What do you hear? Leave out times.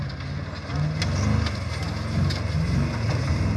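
Off-road rock-crawling buggy's engine revving up and down in repeated surges as it climbs a rocky slope, with a few sharp clicks over it.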